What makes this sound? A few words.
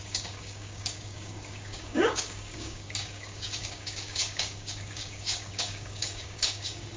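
aquarium water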